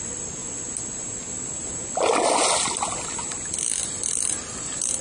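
Water splashing: one loud splash about two seconds in, then shorter splashy bursts, as a hooked pacu thrashes at the surface during the fight.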